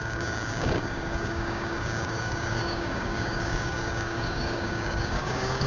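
Park 480 brushless electric motor and three-blade propeller of a foam-board FPV plane running steadily in flight, heard from the onboard camera with wind rush over it. The pitch steps up slightly near the end.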